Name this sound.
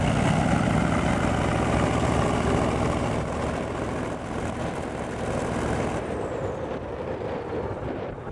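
truck engine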